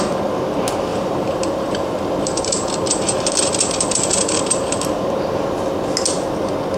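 Small metallic clicks and taps of a steel mechanical rebar coupler being assembled by hand as its threaded stud is screwed into the sleeve. A quick run of clicks comes in the middle and a couple more follow later, over a steady background hum.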